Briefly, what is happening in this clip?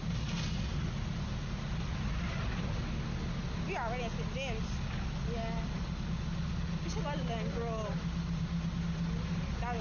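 Bus engine and road noise heard from inside the cabin of a moving bus: a steady low rumble throughout, with short bits of people's voices now and then.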